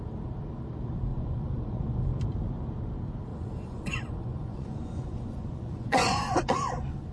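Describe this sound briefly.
Steady engine and tyre rumble heard from inside a moving car.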